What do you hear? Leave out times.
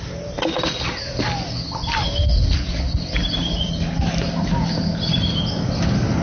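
Birds calling.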